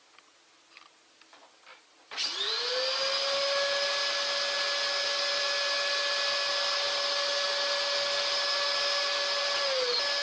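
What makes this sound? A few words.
vacuum cleaner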